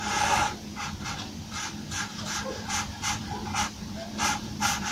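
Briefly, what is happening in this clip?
Charcoal pencil scratching and rubbing on drawing paper in runs of short, quick strokes, faint throughout.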